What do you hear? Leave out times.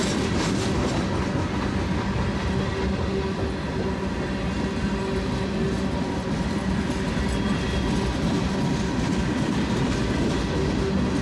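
Long freight train of empty flatcars rolling past close by: the steady noise of steel wheels on rail.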